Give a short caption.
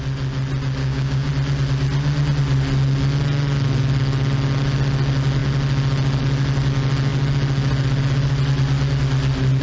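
Quadcopter drone's rotors running in flight.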